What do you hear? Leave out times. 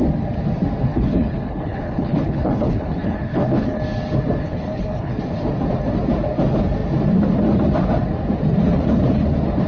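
Running noise of an N700S Shinkansen heard inside the passenger cabin: a steady low rumble of wheels on rail with scattered sharp clicks and a low hum.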